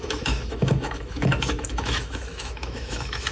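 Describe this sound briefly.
Irregular small plastic clicks and taps as a refrigerator compressor's start relay and junction-box housing are handled and pushed back onto the compressor terminals, with wires rubbing.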